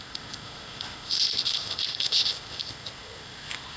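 Outdoor ambience on a football training pitch with faint distant voices, broken by two short flurries of sharp clicks, about a second and a half and two seconds in.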